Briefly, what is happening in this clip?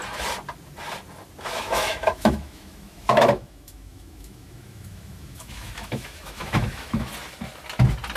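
Irregular knocks, clunks and handling noises of gear and wood being moved about in a small wooden room, over a low rumble.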